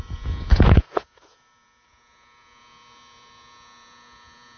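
A short burst of noise in the first second, then near silence with only a faint steady electrical hum.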